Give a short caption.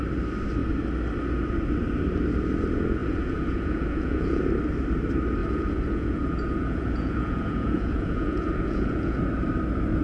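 Steady, muffled rumble of road traffic from the street below.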